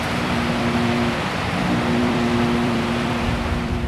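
Dark ambient drone: a steady rushing noise under two low held tones, which drop out briefly about one and a half seconds in and then return.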